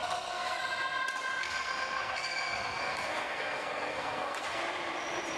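A badminton rally in a sports hall: a few sharp racket hits on the shuttlecock, with shoes squeaking on the wooden court floor over the steady din of the hall.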